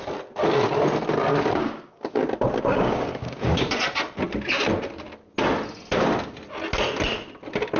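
Rigid plastic casing of an iMac G3 creaking, scraping and knocking as the rear housing is worked free of the front bezel, with several sharp snaps in the second half.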